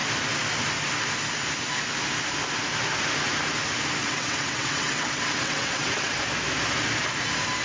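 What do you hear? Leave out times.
Industrial vertical band saw running steadily as it resaws a log into slabs: a constant, even rushing noise with a faint steady hum underneath, with no pauses or knocks.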